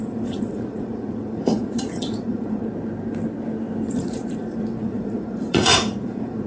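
Metal ladle of stew sauce dripping and lightly clinking over an enamel pot, a few small scattered ticks, then one sharp knock near the end, the loudest sound.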